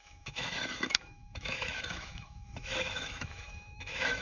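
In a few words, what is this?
pick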